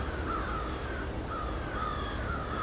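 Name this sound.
bird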